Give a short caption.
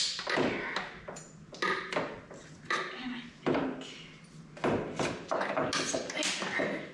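Irregular metallic clinks, taps and knocks with a short ring: hand tools and metal fittings being worked against the engine bay while an oil catch can is forced onto its mount.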